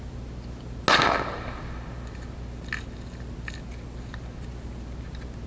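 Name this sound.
firecracker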